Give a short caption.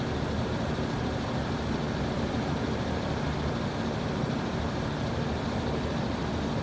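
Airtemp inverter mini-split outdoor condensing unit running steadily: its condenser fan and compressor make an even rushing sound over a steady low hum.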